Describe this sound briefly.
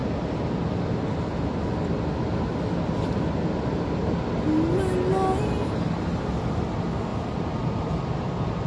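Steady road and engine noise heard from inside a moving car's cabin.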